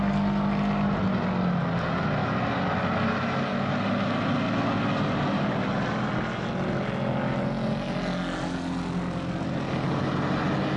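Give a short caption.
Several pickup-truck race engines running hard together as a pack laps an oval track, their pitch rising and falling as the trucks lift for the turns and accelerate down the straights.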